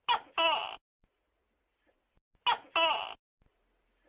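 Tokay gecko giving its two-syllable "to-kay" call twice, about two and a half seconds apart. Each call is a short sharp note followed by a longer note that falls in pitch.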